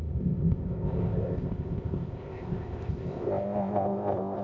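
Single-engine aerobatic propeller plane, a Zivko Edge 540, at full power in a vertical climb, heard from a distance: its steady engine drone comes in strongly about three seconds in. Before that, wind rumbles on the microphone.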